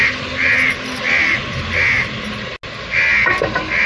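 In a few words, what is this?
crow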